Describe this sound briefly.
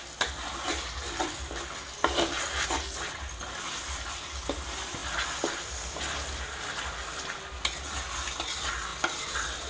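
Spice paste frying and sizzling in oil in a wok while a metal spatula stirs it, scraping and clicking against the wok's sides over and over. The paste is being fried until fragrant before the meat goes in.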